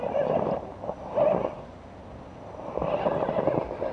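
Electric motor and geared drivetrain of a 1/10-scale Axial Wraith radio-controlled rock crawler whining under load as it is throttled up a rock, in three surges with short pauses between.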